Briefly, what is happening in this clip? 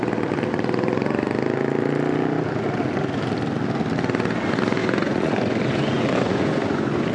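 Racing lawnmower's small engine running loud as the mower pulls away and drives along a dirt track, its pitch rising and falling with the throttle.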